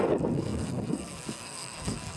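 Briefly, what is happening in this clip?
Wind buffeting the camera microphone: a steady low rumbling noise.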